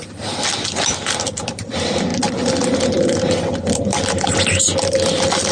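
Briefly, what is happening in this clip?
Plastic poly mailer crinkling as it is sliced open with a utility knife, with scattered sharp clicks.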